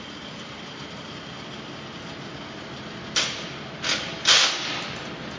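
Spindle-speed selector on a Mecof 40C radial drilling machine turned by hand between gear settings, clunking three times in quick succession about halfway through, the last clunk the loudest, over a steady machine hum.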